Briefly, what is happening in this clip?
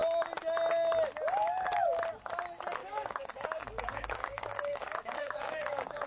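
A small group clapping steadily, many separate hand claps, for a medal presentation.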